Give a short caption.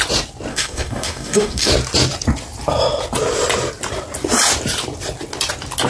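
A dog, heard among irregular clicks and crunches that go on throughout.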